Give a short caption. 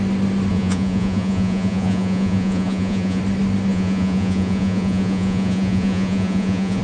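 A steady low hum at one unchanging pitch.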